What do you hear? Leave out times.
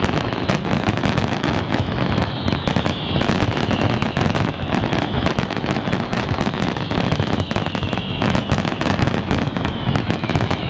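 Dense, continuous fireworks barrage.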